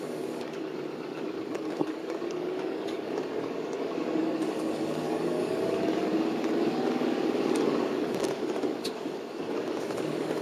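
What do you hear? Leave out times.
Shuttle bus engine and road noise heard from inside the passenger cabin, the engine note rising and falling as the bus drives on.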